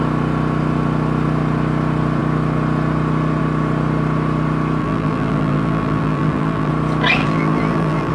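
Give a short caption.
Off-grid power equipment starting up: a steady, low, pitched machine hum sets in abruptly and holds.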